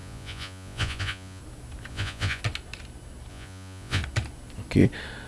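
Computer keyboard typing: keys tapped in a few short runs with pauses between, as an IP address is entered.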